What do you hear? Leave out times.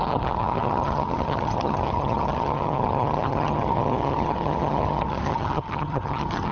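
Wind buffeting the microphone over ocean surf.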